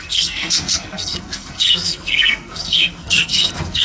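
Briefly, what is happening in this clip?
Budgerigars chirping and chattering: a continuous run of short, quick, irregular chirps, over a low rumble.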